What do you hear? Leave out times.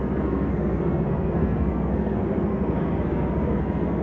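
Diesel locomotive engine idling steadily.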